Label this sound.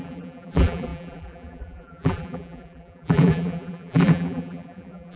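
fireworks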